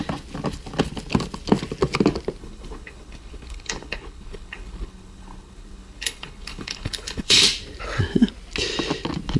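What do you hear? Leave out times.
Hand tools at work on the motorcycle's air intake: scattered clicks and taps of a screwdriver on the tube bolts.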